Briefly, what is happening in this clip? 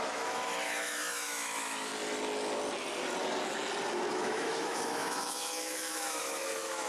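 Super late model stock cars racing on a short oval, their V8 engines running hard. The pack sweeps past again and again, the engine note dipping and rising with each pass.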